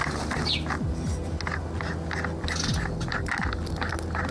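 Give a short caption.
Irregular metallic clicks, taps and short scrapes of a two-pin flange spanner and cutting disc being handled on an angle grinder, as the spanner is fitted to the disc's clamping nut.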